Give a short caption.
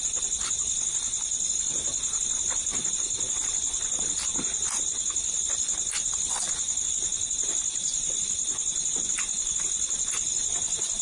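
Crickets chirping in a steady, rapid high trill, over soft eating sounds: chewing and a few sharp crunches.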